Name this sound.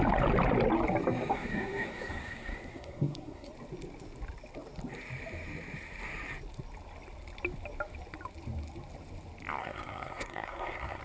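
breath bubbles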